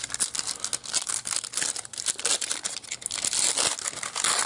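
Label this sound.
foil wrapper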